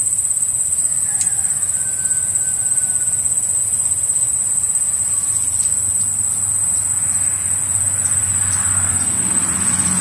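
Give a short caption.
Steady high-pitched chorus of insects.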